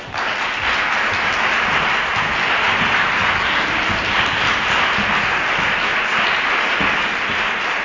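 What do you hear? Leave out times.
Audience applauding, starting suddenly and steady throughout.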